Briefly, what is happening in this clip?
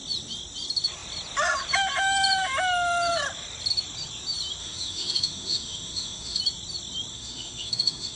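Birds chirping steadily.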